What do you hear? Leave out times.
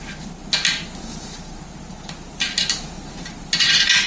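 Scattered light clinks and scrapes of small metal parts and hand tools being handled while dismantling a dirt bike's steering head.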